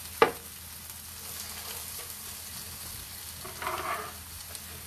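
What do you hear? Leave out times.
Egg-battered pollack fillets sizzling in oil in a nonstick griddle pan, with a metal spatula and spoon clicking and scraping against the pan as the pieces are turned.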